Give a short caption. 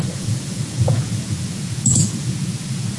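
Three short, sharp clicks over near silence.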